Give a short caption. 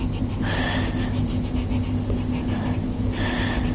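A pencil scratching on paper in rapid back-and-forth shading strokes, in bursts with short pauses.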